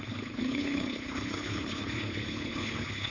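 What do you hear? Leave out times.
Yamaha Raptor 700 quad's single-cylinder four-stroke engine running under way.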